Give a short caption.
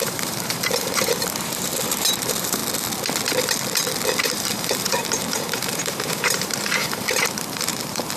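Small birch bark fire crackling faintly under a steel cup: scattered sharp pops and ticks over a faint hiss.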